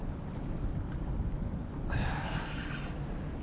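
Wind buffeting a head-mounted action camera's microphone on open water: a steady, uneven low rumble, with a brief hissing rush about two seconds in.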